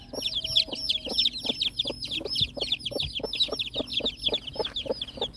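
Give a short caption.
A handful of baby chicks in a woven bamboo basket peeping nonstop.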